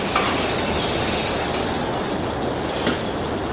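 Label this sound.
shovel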